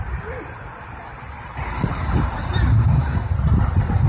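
Outdoor five-a-side soccer match sounds: faint distant calls from players, a single thump about two seconds in, then rumbling wind and handling noise on the phone microphone that grows louder as play moves on.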